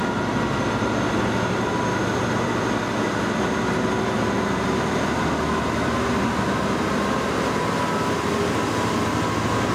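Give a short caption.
DBS Class 66 diesel-electric locomotive pulling away with a loaded coal train, its two-stroke V12 engine opening up under load.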